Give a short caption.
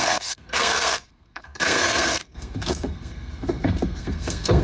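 Hand ratchet with a deep 18 mm socket clicking as the bumper-beam nuts are backed off, in several runs that start and stop abruptly.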